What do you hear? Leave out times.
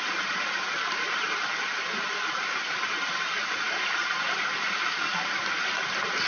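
Steady outdoor hiss of background ambience.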